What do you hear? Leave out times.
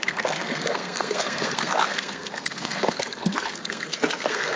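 Water splashing and trickling around shoreline rocks as a hooked juvenile red drum (puppy drum) is brought in and landed, with many scattered sharp clicks and knocks.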